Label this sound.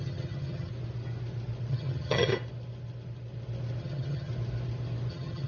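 kitchen appliance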